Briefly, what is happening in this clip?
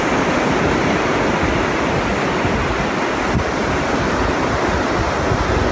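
Ocean surf breaking in a steady wash.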